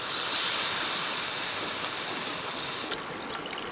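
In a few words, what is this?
frying oil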